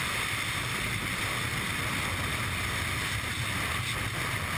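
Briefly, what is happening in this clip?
Aircraft engine and slipstream noise at an open jump door.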